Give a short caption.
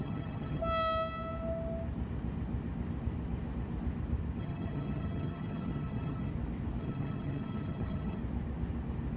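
Steady low rumble of RGE-20 diesel-electric locomotives at idle and drifting in slowly.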